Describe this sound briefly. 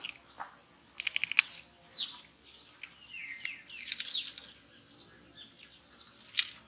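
Kitten crunching dry cat kibble: short, sharp crunches coming in irregular clusters. Birds chirp on and off throughout.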